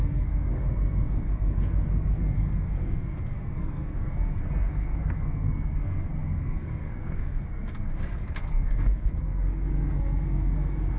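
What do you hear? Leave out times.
Volvo FH 540 truck's 13-litre six-cylinder diesel under way, a steady low drone of engine and road noise.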